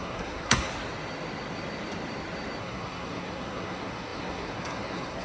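A door swinging shut with one sharp bang about half a second in, its armature plate meeting the overhead electromagnetic door lock, over a steady hiss of background noise. A few faint clicks follow near the end.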